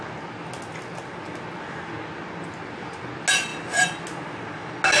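Steel kitchen utensils clinking as a vessel of jaggery syrup and a steel tea strainer are handled over a pressure cooker: two light clinks about three and a half and four seconds in, then a louder clatter near the end, over a faint steady hiss.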